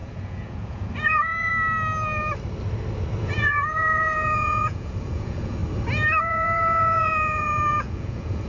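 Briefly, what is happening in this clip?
Domestic cat meowing again and again from inside a plastic pet carrier.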